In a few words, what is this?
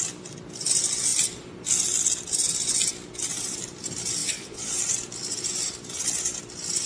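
servo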